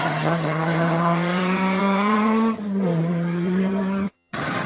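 Ford Escort Mk2 rally car's engine pulling hard at high revs as it passes, its pitch rising slowly. There is a short dip in revs about three seconds in before it climbs again. The sound cuts off abruptly just after four seconds in, and another car's engine follows.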